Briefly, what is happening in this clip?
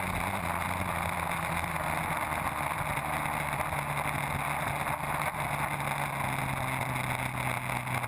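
Race boat's engine running hard at racing speed, close up, over the heavy rush of spray and water thrown up behind the boat.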